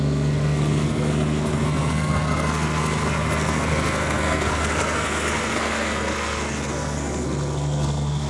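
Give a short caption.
Diesel engine of a semi truck pulling a loaded lowboy trailer, running steadily as it comes up a dirt road.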